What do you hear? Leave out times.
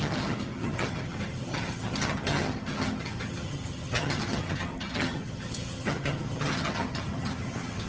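Sumitomo SH200 hydraulic excavator running steadily with a constant low diesel hum, while its steel bucket knocks and scrapes repeatedly against broken asphalt.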